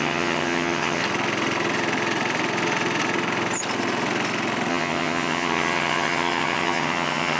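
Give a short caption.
Briggs & Stratton vertical-pull-start engine on a Masport rear-roller lawnmower running steadily.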